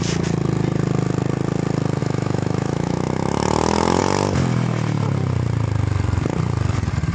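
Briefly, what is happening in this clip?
Neptune 125 motorcycle engine running through an aftermarket Thai-made muffler, idling and blipped on the throttle again and again. Its pitch rises and falls with each rev.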